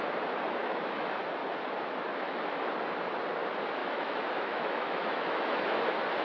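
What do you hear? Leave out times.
Ocean surf washing against a rocky shore: a steady, even wash with no separate breaking waves standing out.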